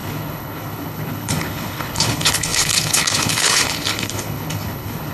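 A trading-card pack wrapper is torn open by hand. A faint click comes first, then about two seconds of crinkling and tearing, loudest near the end.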